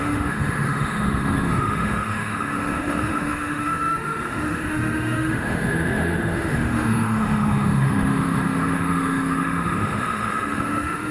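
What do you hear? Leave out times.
Race truck engine at racing speed, heard from inside the cab.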